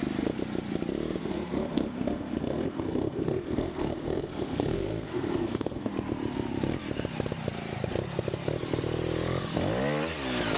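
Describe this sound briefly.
Vintage trials motorcycle engine running at low revs and blipped repeatedly.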